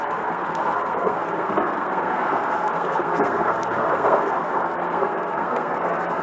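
Hankyu Kobe Line train: a steady, even rumble and hiss with no sharp events.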